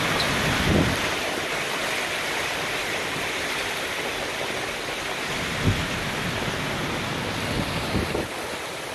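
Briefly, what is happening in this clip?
Heavy hailstorm with rain, hailstones and rain pelting down in strong wind as a dense, steady hiss, with a few brief thumps scattered through it.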